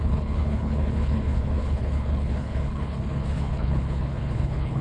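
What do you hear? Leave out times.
BMMO D9 double-deck bus's diesel engine running under way, heard from inside the bus, with a steady low engine note and road noise.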